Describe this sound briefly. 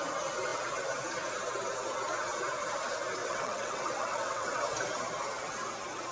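Creek water running over rocks.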